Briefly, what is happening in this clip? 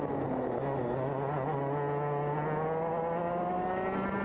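Two-stroke TKM kart engine at full racing revs, heard from on board the kart, with wind noise.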